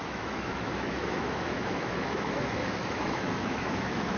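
Muddy floodwater carrying mud and stones rushing down a street, a steady rushing noise.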